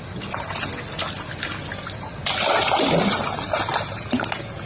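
Pond water sloshing and trickling as a fine-mesh fishing net is lifted and gathered by hand, with scattered drips and small splashes. The sloshing grows louder about halfway through.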